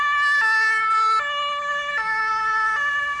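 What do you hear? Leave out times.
German two-tone emergency sirens (Martinshorn) on the passing vehicles, each switching back and forth between a high and a low note. Several sound at once, out of step with each other.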